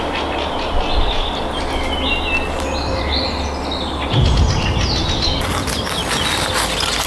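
Small birds chirping in the woods over a steady outdoor background, with rustling and crackling coming in from about five and a half seconds in.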